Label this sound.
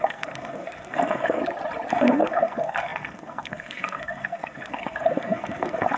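water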